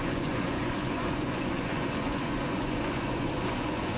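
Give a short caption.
Steady road and engine noise of a car driving on an expressway, heard from inside the cabin, with no change in level.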